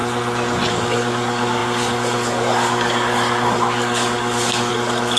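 A steady, even low hum, machine-like, with a couple of faint sharp clicks near the end.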